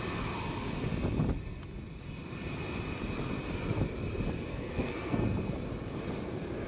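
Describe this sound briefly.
Jet engines of a Delta airliner, which the spotter takes for a Boeing 757, running steadily as the aircraft passes close by: a dense rushing noise with a faint high whine.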